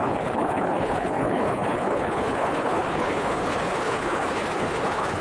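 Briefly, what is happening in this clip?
Wind rushing over the microphone from a moving car, with the car's running noise under it.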